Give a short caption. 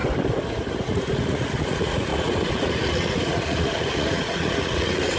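Steady motorbike engine and road noise while riding slowly along a street still wet from heavy rain.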